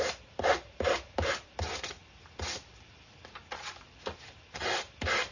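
A small sanding block rubbed along the edge of a sheet of printed paper in quick scratchy strokes, about two a second, with a short pause near the middle.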